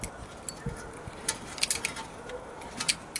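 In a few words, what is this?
brake pad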